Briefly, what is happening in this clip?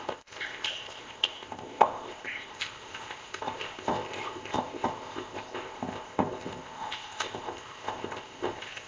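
Tableware clinking and scraping at the table: spoons knocking and scraping against ceramic plates, bowls and a stainless steel bowl in many short, irregular clicks. A faint steady low hum lies underneath.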